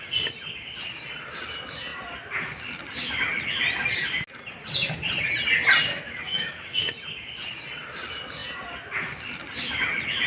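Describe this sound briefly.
Small birds chirping and calling in quick, high sweeping notes.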